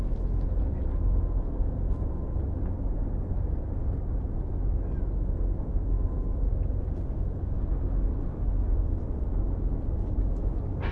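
Steady low rumble of wind buffeting the microphone, with a brief higher-pitched sound near the end.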